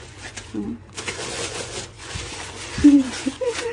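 Plastic bag and paper wrapping rustling and crinkling as a parcel is unwrapped by hand. A woman's voice sounds briefly, once about a second in and again near the end.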